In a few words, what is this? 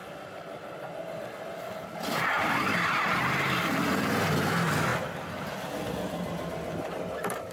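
car engine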